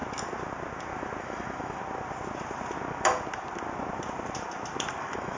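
Hand screwdriver turning screws through a case fan's frame into a computer case's metal mounting plate: faint scattered metallic ticks and scrapes, with one sharper click about three seconds in, over a steady hiss.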